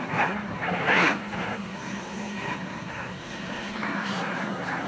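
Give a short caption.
Gas torch flame hissing steadily while it heats steel bar to wrap into a barb, over a steady low hum. A few short louder bursts stand out.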